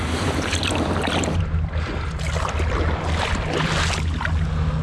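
Water splashing and sloshing in short bursts as a northern pike is handled at the water's edge and let go, over a steady low hum.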